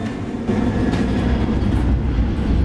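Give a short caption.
Mini excavator's diesel engine running under load while its bucket knocks against and breaks a tiled masonry wall, with sharp cracks and crumbling, falling rubble. A backup alarm beeps at an even pace in two spells.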